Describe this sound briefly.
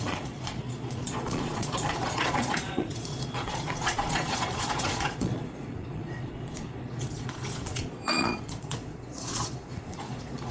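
Wire whisk scraping and rattling around a stainless steel bowl as gram-flour (besan) batter is mixed.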